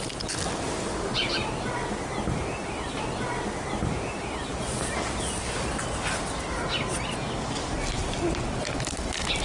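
A hand stirs ground nuts in an enamel pot with a dry, grainy rustle, then a small paper sachet is torn open with a quick run of sharp crinkles near the end. Birds chirp faintly in the background.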